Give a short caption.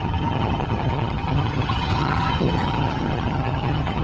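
Motorcycle running steadily as it is ridden along, a constant low rumble with no marked revving or gear changes.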